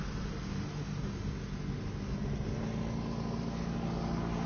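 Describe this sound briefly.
Vehicle engines running with a steady low hum, as lorries and a van move on a snow-covered highway.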